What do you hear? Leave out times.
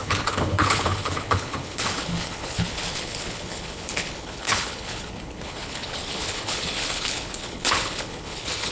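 Leaves rustling and stems snapping as plants are picked by hand from a vertical tower garden, with a few sharp snaps.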